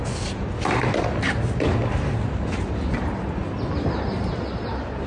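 Tennis serve practice on clay: a racket strikes the ball hard about a second in, and a second, lighter impact follows about a second later, with a few lighter ball clicks around them.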